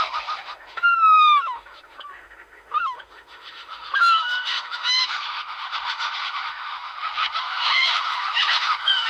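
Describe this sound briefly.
A large flock of wild geese calling continuously: a dense chorus of many overlapping honks and yelps.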